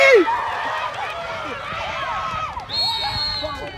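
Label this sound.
crowd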